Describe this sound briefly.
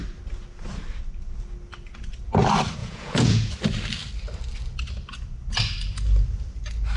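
Metal clicks and knocks from a pry tool worked inside a Carraro transmission clutch drum, trying to free a pressure plate stuck on a ridge worn into the drum.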